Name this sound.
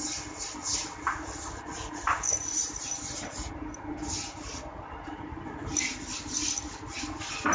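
cat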